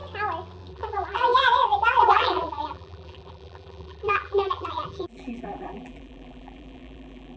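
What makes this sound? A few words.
child voice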